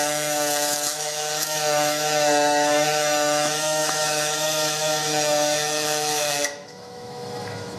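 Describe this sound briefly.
Pulsed MIG welding arc on aluminum, a steady pitched buzz with a hiss over it, from a synergic pulse MIG welder.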